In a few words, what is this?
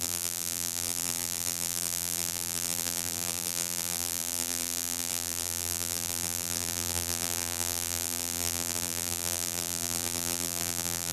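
spray gun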